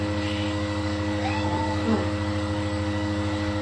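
A domestic cat meowing, with one drawn-out meow about one and a half seconds in and a fainter one earlier. These are the protesting calls of a cat being put into a bathtub. A steady electrical hum runs underneath.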